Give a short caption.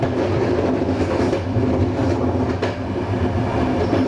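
Passenger train running along the track: a steady rumble of wheels on rail, with the wheels beating over the rail joints.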